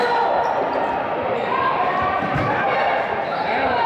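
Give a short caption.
Sounds of a basketball game in a large indoor gym: voices calling out across the court, with a few sharp thuds of the ball on the floor.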